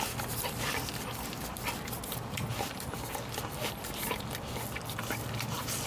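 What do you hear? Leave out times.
A husky licking an Orapup tongue cleaner.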